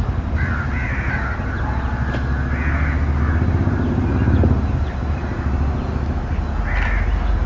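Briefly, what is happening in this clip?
WDP4D diesel locomotive's EMD 16-cylinder two-stroke engine approaching at the head of a passenger train: a low rumble that builds.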